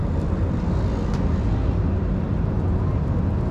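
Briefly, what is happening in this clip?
Busy city sidewalk ambience: passersby talking and street traffic, over a steady low rumble from the electric scooter rolling along.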